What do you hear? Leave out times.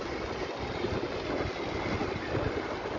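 Wind rushing and buffeting on the microphone of a moving bicycle, mixed with tyre noise on asphalt, steady throughout.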